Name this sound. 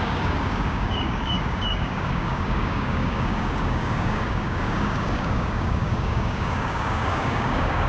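road traffic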